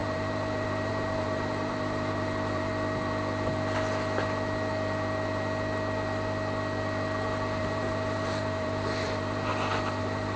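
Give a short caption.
Steady electrical mains hum with a few faint, brief clicks.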